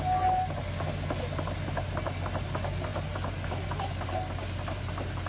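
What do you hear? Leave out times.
Diesel engines of a Kobelco SK200 excavator and a HAMM 3410 road roller running: a steady low drone with rapid diesel clatter.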